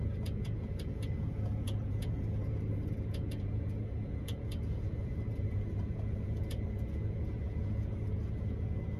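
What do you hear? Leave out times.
Combine harvester running steadily, heard from inside its cab: a constant low drone with a thin steady high whine above it and scattered light ticks.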